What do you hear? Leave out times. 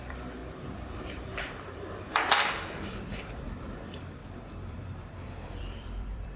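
A marker writing on a whiteboard: a few short, scratchy strokes.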